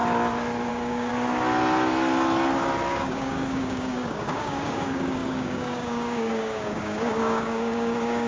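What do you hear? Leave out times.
Westfield Megabusa's Suzuki Hayabusa motorcycle four-cylinder engine under hard driving, heard from the open cockpit. The engine note climbs and drops several times as the car accelerates, shifts and lifts for corners, with louder full-throttle stretches.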